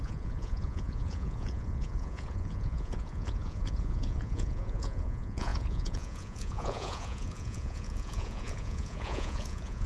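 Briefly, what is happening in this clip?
Wind buffeting the microphone, a steady low rumble.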